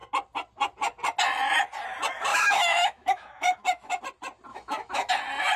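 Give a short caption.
Gamefowl chickens clucking in quick, repeated notes, with roosters crowing at intervals.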